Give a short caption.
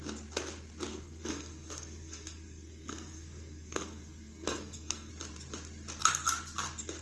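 Close-up chewing of dry white khadi clay: a run of crisp crunches and clicks.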